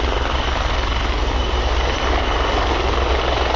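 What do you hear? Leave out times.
Bell 430 twin-turbine helicopter hovering low and air-taxiing in to land: a steady low rotor beat with a thin, steady high turbine whine over it.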